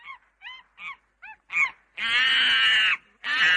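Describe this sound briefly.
Primate calling.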